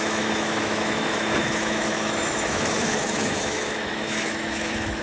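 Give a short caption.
Greenworks 1600 PSI electric pressure washer running steadily with a foam cannon, its motor and pump humming under the hiss of soap foam spraying out.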